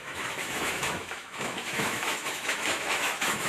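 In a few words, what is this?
packaging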